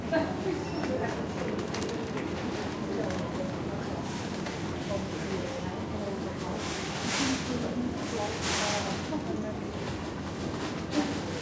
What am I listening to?
People are shopping in a supermarket. You hear plastic bags, the beeping of the cash register, people talking, someone is handling boxes.
Recorded in Köniz, Switzerland at a Migros.